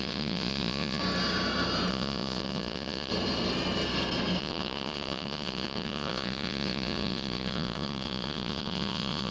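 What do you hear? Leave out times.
Steady droning soundtrack: a constant low hum with several higher tones slowly bending and shifting above it.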